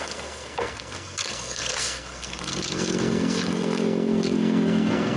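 Scattered clinks and knocks of metal tongs and kitchen utensils, then about halfway in a vehicle engine's steady hum comes in, grows louder and holds.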